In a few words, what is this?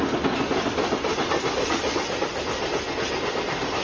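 freight train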